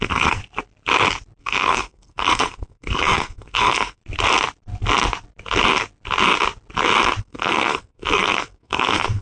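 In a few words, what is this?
fingernail scratching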